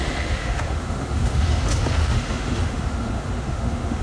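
Low rumble inside a parked car's cabin, with a few faint clicks as the phone is handled.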